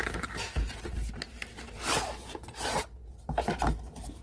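Cardboard product box rubbed and scraped in the hands as it is opened and the bottle slid out, with louder scrapes about one and a half and two and a half seconds in and a few light knocks near the end.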